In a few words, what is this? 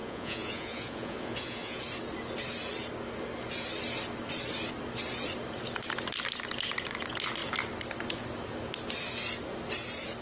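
spray paint can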